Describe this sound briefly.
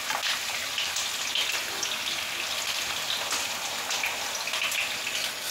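Eggplant slices frying in hot oil in a pan: a faint steady sizzle with scattered small pops and crackles.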